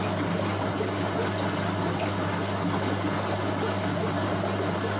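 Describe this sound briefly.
Hoover A3060 front-loading washing machine running with a steady low hum as its drum speeds up toward a spin.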